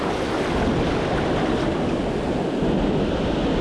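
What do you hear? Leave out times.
Shallow ocean surf washing in and out over the sand at the water's edge, a steady rushing wash.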